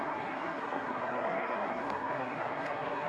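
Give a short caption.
Airbus A350-900 airliner on landing approach with its gear down, passing low overhead: its twin Rolls-Royce Trent XWB turbofans and airframe give a steady jet rush that grows louder as it comes closer.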